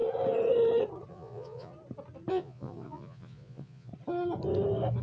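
Backyard hens calling and clucking: one long drawn-out call at the start, then scattered short calls and clucks, with a cluster of calls near the end. A low steady hum comes in near the end.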